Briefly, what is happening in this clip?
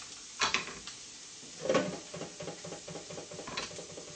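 Minced garlic sizzling gently in oil in a frying pan while a wooden spoon stirs and scrapes it.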